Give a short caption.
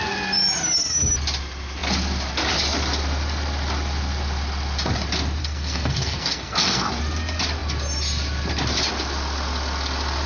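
Diesel engine of an automated side-loading garbage truck running, with scattered clanks.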